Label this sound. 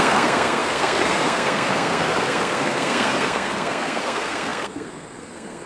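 waves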